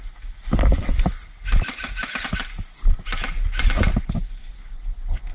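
Airsoft gunfire: two bursts of rapid sharp clicks, with a loud dull thump about a second in and a few scattered single clicks near the end.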